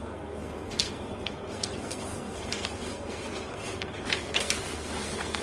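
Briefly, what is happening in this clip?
Hands handling a MacBook Pro and its packaging.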